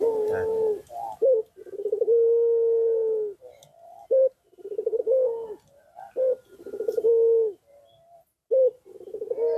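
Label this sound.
dove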